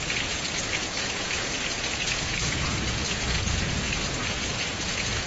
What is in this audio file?
Soundscapes > Nature
Recorded indoors near an open door, using a Razer Seiren X and a Macbook Pro.